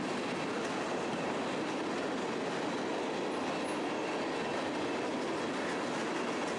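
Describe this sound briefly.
Freight train of tank cars rolling past close by: loud, steady rolling noise of steel wheels on the rails.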